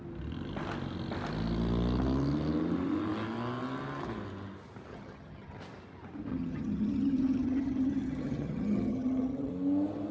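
A car engine revving hard under acceleration, its pitch climbing in two long pulls with a dip around the middle.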